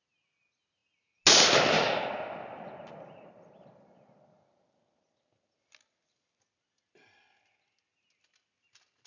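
A single rifle shot from a DB15 AR-15 with an 18-inch stainless .223 Wylde barrel, about a second in, with a long echoing tail that fades over about three seconds. A few light clicks and handling sounds follow near the end.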